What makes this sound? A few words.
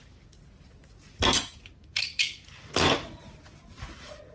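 scissors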